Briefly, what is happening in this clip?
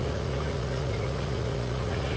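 Steady low electric hum of an aquarium air pump running.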